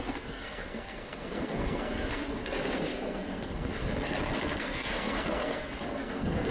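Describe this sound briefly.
Wind rushing over the microphone of a camera riding on a mountain bike, with a continuous low rumble and irregular knocks and rattles from the bike going over rough dirt trail.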